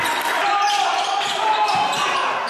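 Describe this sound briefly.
Live basketball game sound in a gym: a ball bouncing on a hardwood court, with shouting from players and spectators. Everything echoes through the hall.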